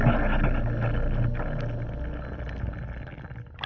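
Muffled underwater sound picked up by a camera in its housing: a low steady rumble that fades away over the few seconds. A short rush of water comes near the end.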